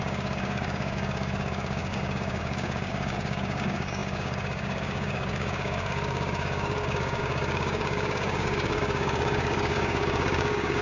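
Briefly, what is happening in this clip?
Small gasoline engine of a walk-behind chain trencher running steadily.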